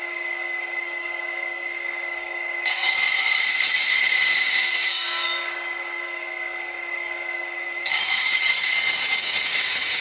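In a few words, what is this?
power hone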